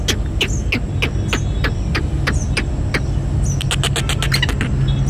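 Caged black francolin making short, sharp clicking notes, scattered singly at first and then in a quick run near the end, over a low steady hum.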